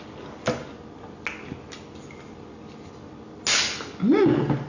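Aluminium soda can of carbonated soft drink being opened by its pull tab: a sharp crack and hiss of escaping gas nearly four seconds in, then a second, louder burst of fizzing with a brief squeaky tone. A few light clicks of the can being handled come before.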